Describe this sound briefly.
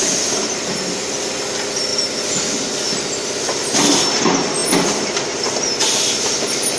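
Automatic four-nozzle weighing paint filling and capping machine running.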